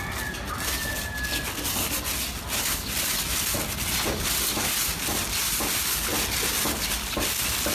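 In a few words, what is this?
rooster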